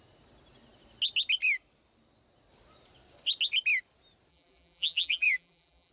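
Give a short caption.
Female red-whiskered bulbul calling in a cage.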